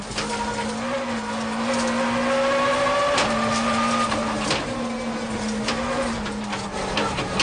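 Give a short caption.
BMW 318 rally car's engine heard inside the cabin at stage pace, its revs climbing and dropping again and again through gear changes.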